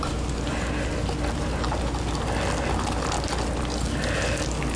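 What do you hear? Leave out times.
A whisk stirring flour into a wet yeast, butter and egg mixture in a glass bowl, mixing a yeast bread dough. A faint, even mixing noise grows slowly louder, with a few light clicks of the utensil against the glass.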